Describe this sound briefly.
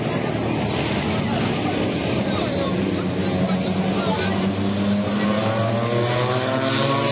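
Motor vehicle engines running, a continuous drone whose pitch slowly rises and falls as the vehicles pass along the road.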